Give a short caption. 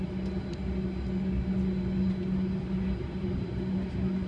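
Cabin noise inside a Bombardier CRJ200 taxiing: a steady low hum and rumble from its rear-mounted GE CF34 turbofans at taxi power, with a faint high whine above.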